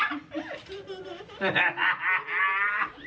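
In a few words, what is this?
laughter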